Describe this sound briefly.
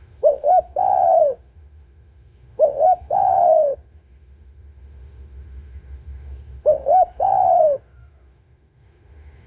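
A female spotted dove cooing, calling to a male.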